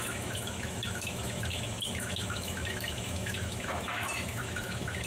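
A Sphynx cat urinating into a toilet bowl: a long, steady trickle of urine dripping and splashing into the water, with a briefly louder moment about four seconds in.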